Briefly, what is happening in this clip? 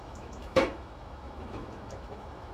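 A few sharp knocks.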